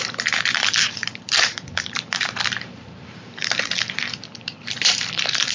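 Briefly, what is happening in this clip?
Foil wrapper of a 2007 Bowman Chrome baseball card pack crinkling and crackling as it is handled and torn open.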